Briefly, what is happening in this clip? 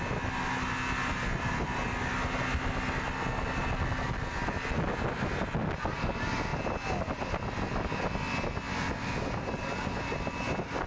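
Motorboat underway at speed: its engine running at a steady pitch under the rush of water off the hull.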